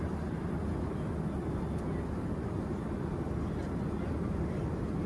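Steady low rumble of an airliner's cabin noise, even and unbroken.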